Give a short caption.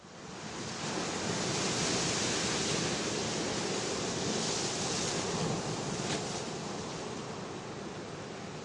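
Ocean surf.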